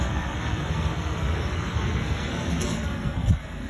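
Steady low rumble of a hand-held phone being carried while walking, with one dull thump about three and a half seconds in.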